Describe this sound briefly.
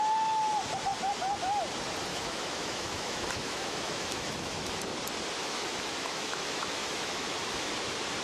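A bungy jumper's yell as he leaves the platform.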